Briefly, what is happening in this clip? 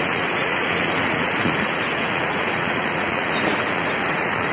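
Steady rushing of a flooded river flowing fast under a bridge, an even hiss that does not let up.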